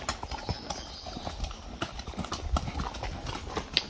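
Horse hooves clip-clopping, an irregular run of hoofbeats at about three or four a second.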